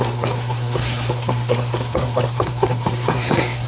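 Paintbrush dabbing and working paint on a palette: a run of quick, faint taps, several a second, over a steady low hum.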